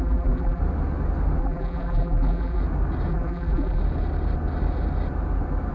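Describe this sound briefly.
Steady low rumble of a car's engine and tyres heard inside the cabin while driving.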